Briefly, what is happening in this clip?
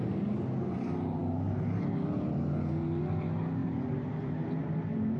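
Several sprint cars racing around a paved oval, their engines overlapping and rising and falling in pitch as they accelerate and lift through the turns.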